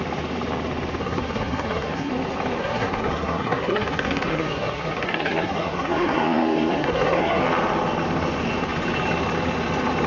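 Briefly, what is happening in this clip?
Helicopter rotor and engine running steadily overhead.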